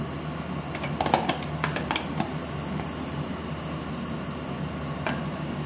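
A metal spoon clinking against a tub and plate while thick yogurt sauce is spooned out: a quick run of clinks a little over half a second in and a couple more near the end, over a steady room hum.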